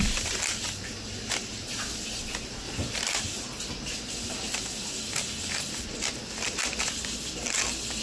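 Roxenda stickerless plastic 3x3 speed cube being turned by hand: irregular clicks and clacks of the layers turning, some in quick runs of several, one louder clack near the middle.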